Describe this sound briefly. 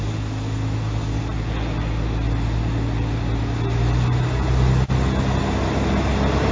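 Diesel railcar's engine running as the car moves slowly past at close range, its drone growing steadily louder.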